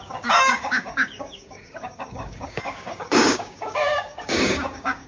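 Two short hissing sprays of water blown from a man's mouth over an Aseel rooster, the first about three seconds in and the second about a second later, with the rooster clucking.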